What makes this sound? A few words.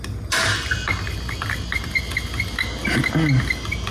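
spoon stirring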